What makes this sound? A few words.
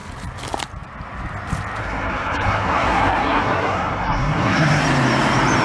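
motor vehicle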